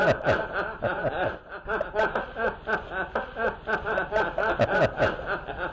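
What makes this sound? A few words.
laughter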